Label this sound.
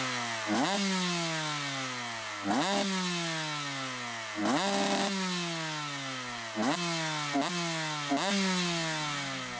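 dirt bike engine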